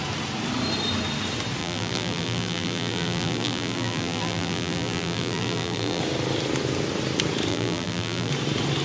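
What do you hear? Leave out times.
Steady outdoor background noise with a low rumble, broken by short high-pitched chirps a few times.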